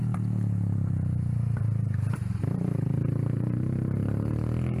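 Motorcycle engine running steadily while riding along, with a brief dip in level about halfway through before it picks up again.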